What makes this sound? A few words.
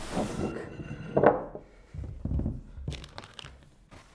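paper towel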